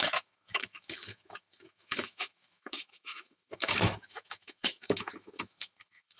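Thin aluminium foil shield on the back of a laptop LCD panel being peeled back and handled, crinkling and crackling in irregular short bursts, loudest about halfway through.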